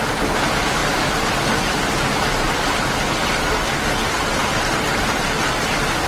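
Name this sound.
rain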